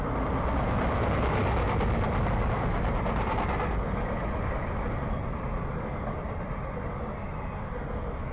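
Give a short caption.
A train rolling past.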